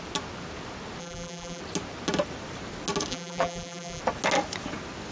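Steel chainsaw guide bar clinking and knocking against the Stihl saw's body and mounting studs as it is flipped and fitted back on: a handful of scattered light clicks, the loudest a quick double knock about four seconds in.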